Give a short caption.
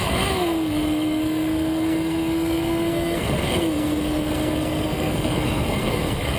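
Vehicle engine on a hard lap, its note climbing under full throttle and dropping at each upshift.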